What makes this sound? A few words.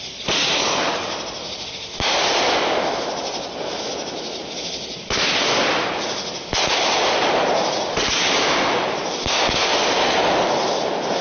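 firework cake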